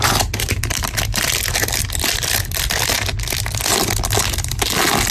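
Wrapper of a baseball card pack being torn open and crinkled: a dense crackling rustle with many small clicks, louder about three and a half seconds in and again just after five.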